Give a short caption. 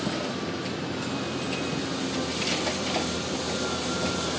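Liebherr R 984C hydraulic excavator's diesel engine and hydraulics running steadily under load, heard from the operator's cab.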